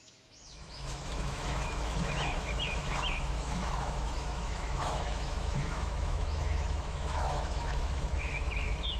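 A spatula turning rice in a steel pot on the stove, a few soft scrapes and knocks over a steady cooking hiss and low hum that start about half a second in. Birds chirp faintly in the background now and then.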